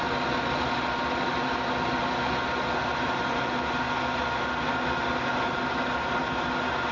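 Metal lathe running steadily: a constant machine hum and noise with a few steady whining tones, no change in speed.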